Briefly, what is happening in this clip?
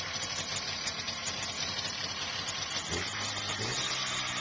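1991 Polaris 500 liquid-cooled two-stroke twin snowmobile engine running steadily just after starting.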